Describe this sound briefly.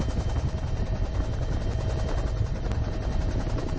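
UH-1 Huey helicopter in flight: its two-blade main rotor beating in a fast, even rhythm over the deep drone of the turbine, heard from inside the cabin with the door open.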